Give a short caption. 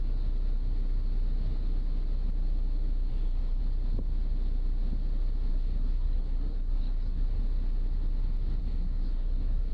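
Passenger ferry's engines running steadily, heard on board as a loud low drone with a faint steady hum over it, and wind on the microphone.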